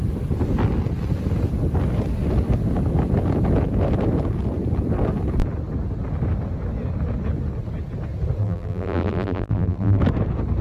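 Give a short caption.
Strong storm wind buffeting the microphone over heavy breaking surf: a loud, rumbling rush that swells and eases.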